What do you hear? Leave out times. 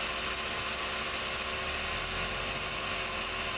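Sawmill band saw running and cutting through a log of tough, hard timber.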